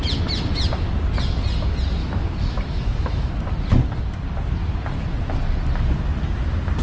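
Street ambience: a steady low rumble of passing traffic. A bird gives a quick run of falling chirps near the start, and a single sharp thump comes about three and a half seconds in.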